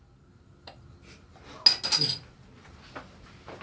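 Glass bottle of Strongbow apple cider being handled and opened, with light clinks of glass. About two seconds in comes one sharp crack with a short ringing hiss, the cap coming off.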